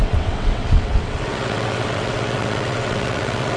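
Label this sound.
machine hum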